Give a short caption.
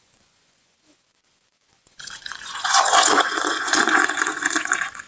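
Hot tea poured from a pot into a ceramic mug.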